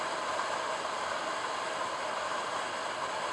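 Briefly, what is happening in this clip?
A car driving steadily along a paved highway: even tyre, engine and wind noise, unchanging throughout.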